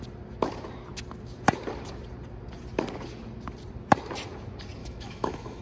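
Tennis rally on a hard court: sharp pops of racket strings striking the ball and the ball bouncing, about one every second, with the loudest hits coming from the near player's backhand and forehand.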